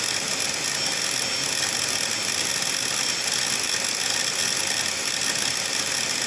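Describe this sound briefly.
Opened Seagate Medalist 8630 hard drive with its head actuator arm seeking rapidly back and forth, a fast unbroken chatter of clicks over the steady high whine of the spinning platters. The seeking comes from heavy simultaneous writes to many parts of the disk.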